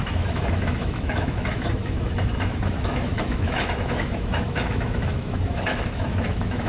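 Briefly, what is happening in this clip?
Wire shopping cart pushed along a store aisle: its wheels rolling in a steady low rumble, with the basket clicking and clattering lightly.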